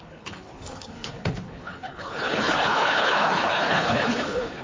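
Studio audience laughter that swells about two seconds in and holds to near the end, after a few sharp knocks.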